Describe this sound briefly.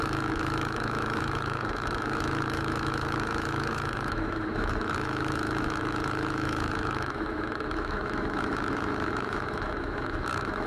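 Motorcycle engine running steadily while riding along a road, its pitch shifting a little with speed, over a constant hiss of wind and road noise.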